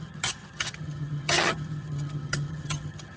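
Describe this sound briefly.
A bricklayer's steel trowel scraping and tapping on wet mortar and brick: about seven short, sharp scrapes and taps at irregular intervals.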